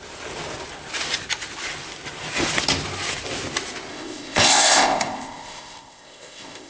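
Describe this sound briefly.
Scattered metallic clinks and knocks of a hand tool being handled and levered against a multi-groove V-belt pulley to work the belt over.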